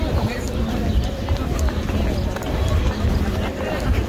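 Footsteps of a person walking on pavement, irregular short knocks, over a steady low rumble of wind on the microphone, with a voice faintly in the background.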